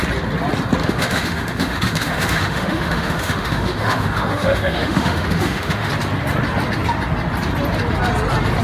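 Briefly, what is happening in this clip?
Night street ambience: indistinct voices of people nearby over a steady low rumble of traffic.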